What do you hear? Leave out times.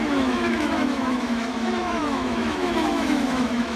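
IndyCars, with 2.2-litre twin-turbo V6 engines, running past at race speed one after another. Each engine's pitch drops as the car goes by, in a long run of many cars in a row.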